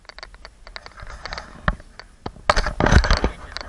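Crinkling, scraping and tearing of packaging being handled, with scattered sharp clicks; it gets loudest a little under three seconds in.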